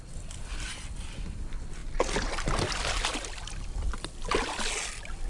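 A hooked striped bass thrashing and splashing in shallow water among rocks, with two louder bursts of splashing, about two seconds in and again near five seconds, over a steady low rumble.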